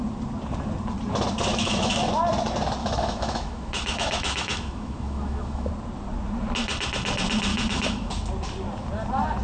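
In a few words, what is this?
airsoft gun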